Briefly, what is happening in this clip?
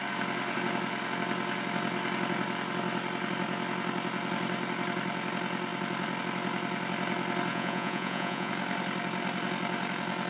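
Yugdon tube radiogram's loudspeaker giving out steady static hiss with a few steady tones and hum as its tuning knob is turned, with no station coming in clearly. It is louder.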